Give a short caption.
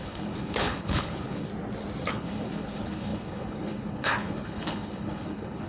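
A meat fork jabbing into a beef chuck roast and knocking against a plastic cutting board.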